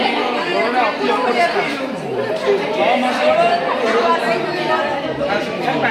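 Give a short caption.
Many people talking at once: steady overlapping chatter of a crowd, with no single voice standing out.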